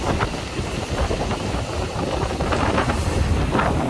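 Strong wind buffeting the microphone over rough surf breaking on the shore and around a swamped boat, with a few splashes. The sound cuts out for an instant just after the start.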